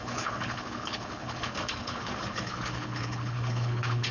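Motorized roll-down hurricane shutter running: a steady low motor hum that grows louder near the end, with scattered clicks from the aluminium slats.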